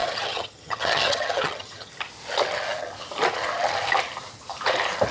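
Steam iron pushed back and forth over clothes on an ironing board: faint repeated swishes of the soleplate and fabric rustling, with a few small clicks and knocks.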